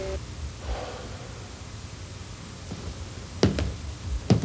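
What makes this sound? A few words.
knocks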